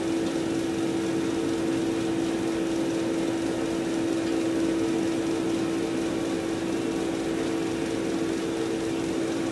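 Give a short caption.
Steady motor hum from a wall-mounted electric fan running, one even tone that does not change.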